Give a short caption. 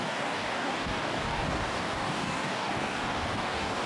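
Mountain river rapids: water rushing over shallow rock ledges in a steady, even roar of white water.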